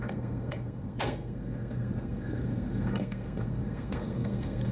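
A few scattered light knocks and clicks, the loudest about a second in, over a steady low hum.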